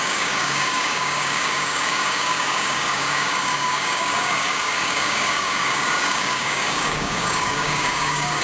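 Steady industrial machine noise of a hot-forging press shop: an even hiss with faint steady whine tones and a low hum, with no distinct blows or knocks.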